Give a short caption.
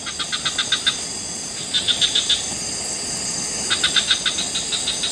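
Tropical rainforest animal chorus.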